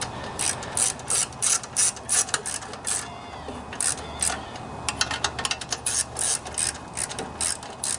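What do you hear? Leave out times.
Small hand socket ratchet clicking in quick runs as nuts are tightened onto the carburetor bolts of an air cleaner base plate.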